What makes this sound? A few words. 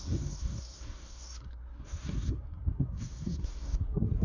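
spray can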